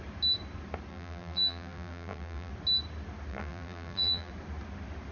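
Mitsubishi MSZ-GE225-W air conditioner giving a short high beep four times, about once every 1.2 seconds, acknowledging each press of the remote's mode button as it cycles through the operating modes. Faint clicks fall between the beeps.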